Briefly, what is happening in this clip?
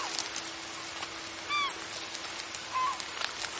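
A bird calling.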